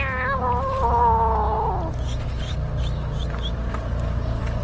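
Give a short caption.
Black-and-white kitten crying out in loud, distressed meows as it protests at being held down and wiped. There are about five wavering cries that fall in pitch.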